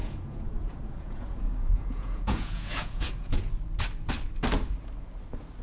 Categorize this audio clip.
Sound effects > Objects / House appliances